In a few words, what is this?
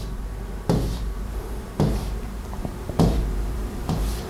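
taps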